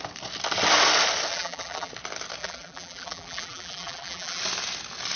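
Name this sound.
beads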